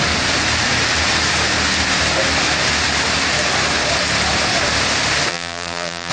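Steady rain falling on a wet paved yard and its puddles: an even, constant hiss of drops.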